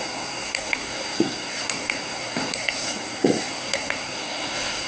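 Handheld infrared thermometer giving short, sharp high-pitched ticks as its trigger is worked, about eight of them, some in quick pairs. There are a couple of soft low thumps of handling in between.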